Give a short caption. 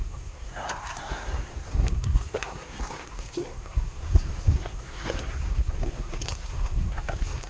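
Kayak paddle strokes in calm river water: the blade dips and pulls with splashes and drips, over low, uneven rumbles of wind on the microphone.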